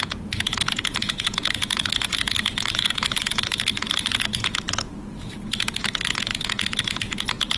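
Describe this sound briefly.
Steady typing on a Palmetto mechanical keyboard with an aluminium plate, lubed and filmed Cherry MX Hyperglide Black linear switches and GMK Space Cadet keycaps: a dense run of keystrokes with a few short pauses.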